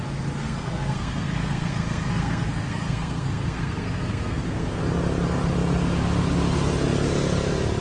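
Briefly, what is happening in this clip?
Outdoor ambience with a steady low rumble of road traffic.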